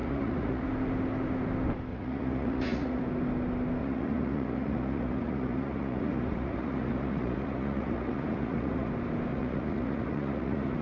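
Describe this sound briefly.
Semi truck's diesel engine pulling steadily, heard from the cab.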